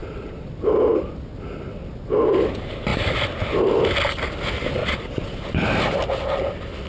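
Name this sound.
breathing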